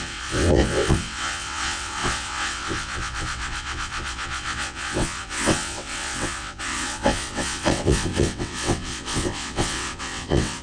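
A scrubbing sponge rubbing back and forth over the bottom of an aluminium Afghan Kazan pressure cooker with Bar Keepers Friend cleanser, a quick run of rasping strokes. This is the work of scouring burnt residue and tarnish out of the pot. There are a couple of louder knocks, one about half a second in and one near the end.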